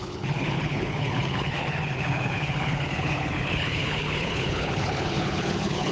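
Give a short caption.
Heavy military vehicle engine running steadily, with a high whine over it that slowly falls in pitch.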